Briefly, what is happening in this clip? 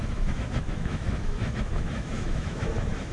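Street traffic on a narrow city road: a steady low rumble of passing vehicles and motorcycles.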